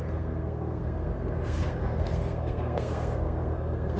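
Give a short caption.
Steady low hum of room noise picked up by the phone's microphone.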